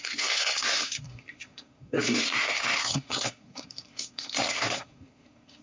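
A trading-card pack wrapper crinkling and tearing open in three bursts of crackle.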